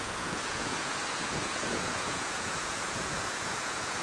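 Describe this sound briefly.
Steady rush of a wide waterfall, many strands of water pouring over a cliff ledge, loud and unbroken.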